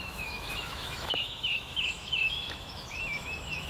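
Small birds singing a run of short, repeated chirps over a steady low outdoor rumble, with one sharp click about a second in.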